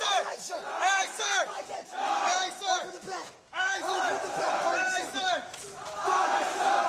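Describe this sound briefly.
Many men shouting at once, recruits yelling their responses in unison with drill instructors barking over them, so loud and overlapping that no words come through. The shouting comes in repeated loud bursts with short breaks.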